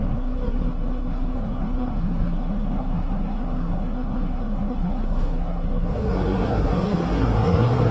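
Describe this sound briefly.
Güleryüz Cobra GD 272 city bus engine idling steadily.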